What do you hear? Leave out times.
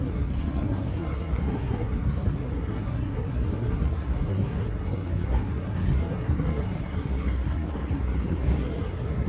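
R46 subway car running along the track, heard from on board.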